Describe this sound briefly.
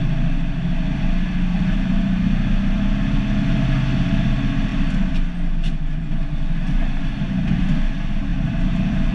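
Cummins NH-180 turbocharged inline-six diesel of an International F-210D dump truck running steadily while driving, heard from inside the cab, its note sagging and settling a little as the speed changes.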